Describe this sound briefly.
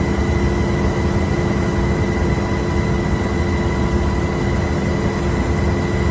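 Black Hawk helicopter noise.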